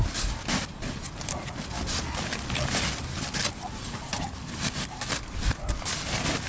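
Horseradish leaves and stalks rustling and crackling as they are handled and pulled from the roots, in irregular short bursts.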